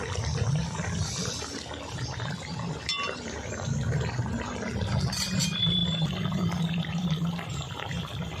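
Fish curry simmering and bubbling in a large blackened kadai, a steady wet hiss, with a couple of sharp clinks about three and five and a half seconds in. The sound cuts off just before the end.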